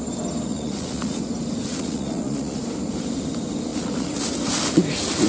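Insects chirring steadily, a high thin drone, over a field ambience. About four and a half seconds in come a couple of short, sharp, louder sounds.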